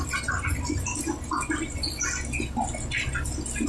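A quiet pause: faint room tone with a steady low hum and scattered soft, short clicks and blips.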